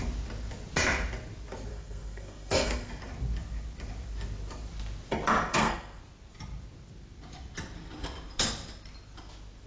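Sharp metallic clicks and clinks of circlip pliers and steel parts on a Walterscheid driveshaft universal joint in a bench vise, as the bearing bushes are secured with circlips. About five separate clicks, two of them close together about five and a half seconds in.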